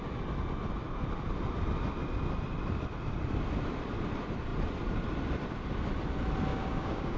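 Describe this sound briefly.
Heavy wind noise on the microphone as a Zero FXE electric motorcycle accelerates to freeway speed, with a faint whine from its electric motor rising slowly in pitch.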